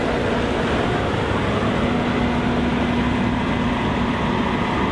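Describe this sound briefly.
Case IH 8240 combine harvester running under load while harvesting wheat: a steady, dense machine drone of engine and threshing gear with a constant hum through it.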